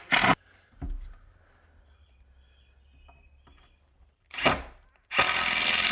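Cordless drill driver running screws into plywood: short bursts at the start, another just before five seconds, then one long run of about a second and a half as a screw is driven home.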